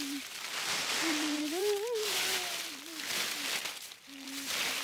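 A high voice making short wordless sounds in gliding phrases, with pauses between them, over a steady hiss.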